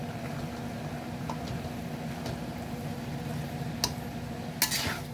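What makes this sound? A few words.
spatula and pan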